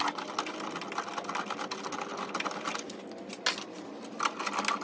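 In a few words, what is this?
screwdriver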